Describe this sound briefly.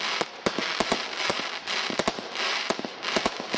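Total Turmoil firework barrage cake firing continuously.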